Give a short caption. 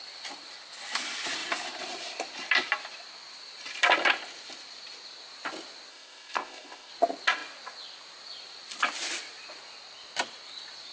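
Irregular knocks and short clatters of wooden pieces being handled and set down, over a steady high chirring of insects.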